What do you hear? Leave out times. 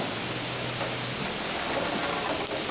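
Steady rain falling: an even hiss with scattered louder drops and patters on nearby surfaces.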